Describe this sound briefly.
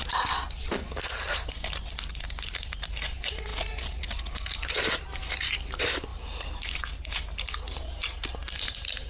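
Close-miked eating sounds: a small metal utensil clicking and scraping inside a roasted beef marrow bone as it digs at marrow that won't come out, with wet biting and chewing.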